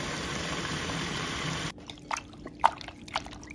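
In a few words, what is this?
water tap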